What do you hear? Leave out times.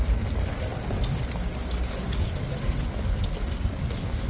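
Pram wheels rolling over pavement, a steady low rumble.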